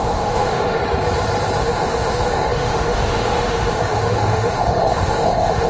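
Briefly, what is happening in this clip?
Huina 580 remote-control excavator's electric motors and gearboxes whining steadily as it swings and moves its boom and bucket.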